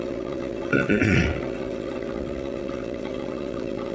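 Steady electric hum of aquarium pumps running on a sump-filtered fish tank. A short voice sound cuts in about a second in.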